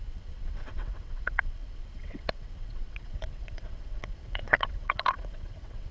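Underwater recording: a steady low rumble of water moving around the submerged camera, with scattered sharp clicks and taps and a quick cluster of them about four and a half seconds in.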